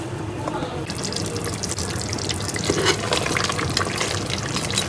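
A ladle scooping through thick, hot duck curry in a pot: wet sloshing and dripping over a steady fine crackle, with a fuller slosh about three seconds in.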